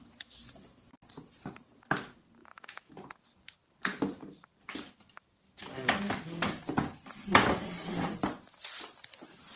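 A kitten's paws and claws scrabbling and tapping on a cardboard shoe box and its loose lid: irregular light knocks and scratches, with a louder flurry of scrabbling past the middle.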